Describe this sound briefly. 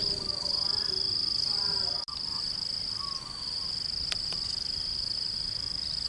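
Insects trilling: one steady, high-pitched drone that never stops.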